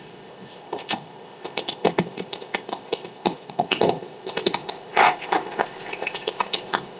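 Hands pressing and stretching a thin sheet of dough on a countertop: irregular soft taps and clicks, with a louder knock about four and a half seconds in as a wooden rolling pin is set onto the dough.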